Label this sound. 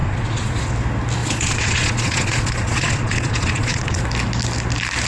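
plastic wrapper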